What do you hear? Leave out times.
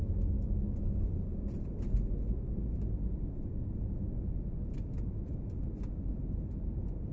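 Airliner engines at takeoff power heard inside the cabin from a window seat, with a heavy low rumble from the wheels on the runway.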